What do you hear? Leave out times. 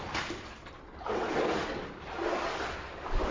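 Water sloshing and splashing in irregular surges as people wade through a flooded mine tunnel.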